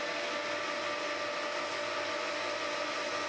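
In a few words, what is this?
lathe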